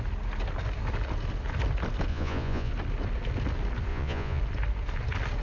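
Mountain bike riding over a rocky dirt singletrack: tyres crunching on loose stones and the bike knocking and rattling over the rough ground, under a steady wind rumble on the handlebar camera's microphone.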